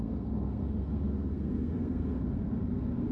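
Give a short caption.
Sport-bike engines running at low speed in a dense pack of motorcycles, a steady engine hum over a low rumble.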